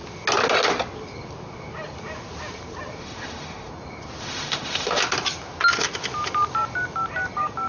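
Phone keypad tones: a quick run of about ten short beeps at slightly different pitches in the second half, as a phone number is dialed. Two brief rustles come before them.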